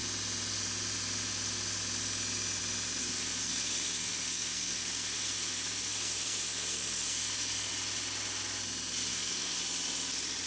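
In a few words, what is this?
belt grinder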